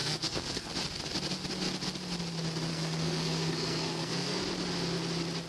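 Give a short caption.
Tow boat's engine running steadily under way, a low drone over the hiss of the wake and wind on the microphone.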